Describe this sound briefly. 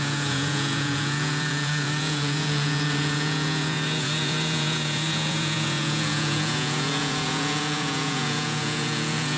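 Small 43cc CY50 walk-behind cultivators running steadily, their rotary tines churning hard, untilled soil under load.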